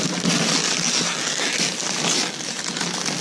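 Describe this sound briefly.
Protective plastic film being peeled off a tractor cab door and crumpled in the hands, a continuous crackling and crinkling with scattered clicks and a few louder knocks.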